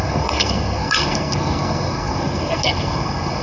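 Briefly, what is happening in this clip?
Softball fielding drill: a few sharp knocks of a softball being hit and caught in leather gloves.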